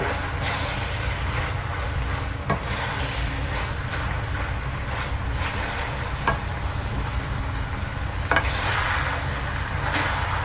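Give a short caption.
Two wooden spoons stirring and tossing penne through meat sauce in a frying pan.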